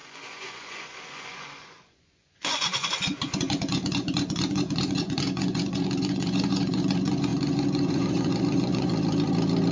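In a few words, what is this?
car engine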